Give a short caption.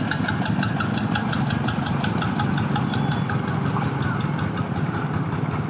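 Diesel engines of small farm tractors, including a two-wheel walking tractor pulling a flatbed trailer, running with a fast, even chugging as they drive along the road.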